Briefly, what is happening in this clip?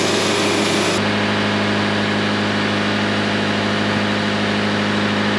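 Wood-Mizer LT70 bandsaw sawmill running steadily, its band blade cutting through a log.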